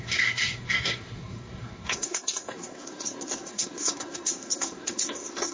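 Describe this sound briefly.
Scattered sharp clicks and taps.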